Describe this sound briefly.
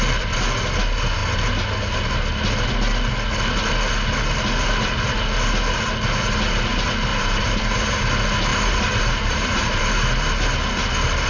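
Car driving at a steady pace: a constant drone of road and engine noise with a low rumble.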